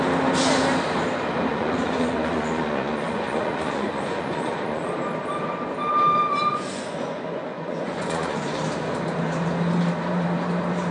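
Jelcz 120M city bus under way with its manual gearbox, heard from inside the passenger cabin: a steady engine drone over road rumble. Around the middle the engine note drops away, with a brief high squeal, then the engine pulls again on a steady lower note.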